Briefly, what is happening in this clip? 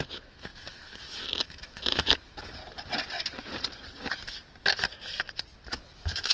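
Yu-Gi-Oh! trading cards being flipped and slid against one another in the hands, a string of soft clicks and scrapes.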